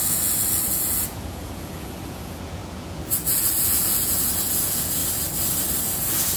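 Wire-feed (MIG) welding arc hissing on steel as a bead is laid. It stops about one and a half seconds in, starts again about two seconds later and runs until near the end.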